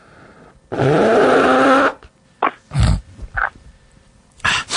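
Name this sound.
nose blowing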